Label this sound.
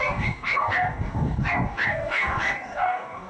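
dog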